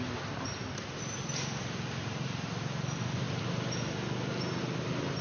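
A steady low motor hum, with short high chirps recurring about once a second and a brief, louder high whistle about a second in.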